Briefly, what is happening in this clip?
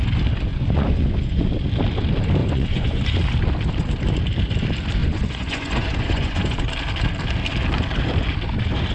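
Wind rushing over the action camera's microphone over the rumble and rattle of a mountain bike rolling along a rough dirt trail, with scattered knocks from the bike.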